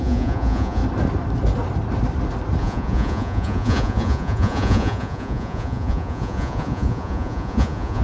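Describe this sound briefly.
Ambulance driving, heard from inside its rear patient compartment: a steady low road rumble with scattered knocks and rattles from the box body and fittings.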